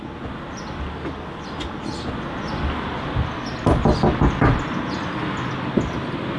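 A quick series of about five knocks on a house's front door, about three and a half seconds in, over a steady low outdoor background hiss.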